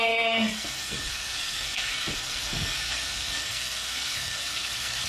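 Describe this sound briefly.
Food frying in a pan on the stove, a steady sizzling hiss.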